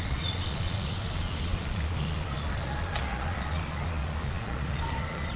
Berlin, Friedhof Lilienthalstr. - Easter morning cemetery ambience
Easter morning cemetery atmosphere on Friedhof Lilienthalstr., Berlin. Crows, ravens, tits and finches and a lot of other birds, church bells, people, dogs, aircraft and some strange clicks and pops, probably because the microphones are just lying around with not much care taken, moved by a gentle wind
(Tascma DR-100 MKIII, Primo EM272)
Deutschland, 18 April 2022, 09:45